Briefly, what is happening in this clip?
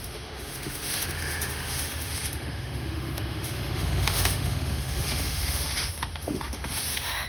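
Handling noise as a plastic air fryer is turned and touched.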